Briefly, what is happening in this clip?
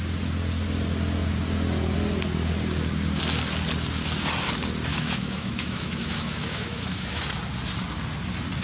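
Dry fallen leaves rustling and crunching in short bursts as young macaques wrestle on them, over a steady low hum.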